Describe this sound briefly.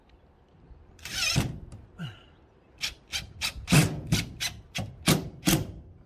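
Cordless drill driving a screw through a dome camera's mounting base into a fibre cement soffit.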